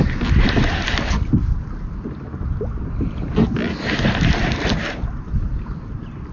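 Wind buffeting the microphone over water splashing against a small fishing boat's hull, with two louder swells of noise, one at the start and one about four seconds in.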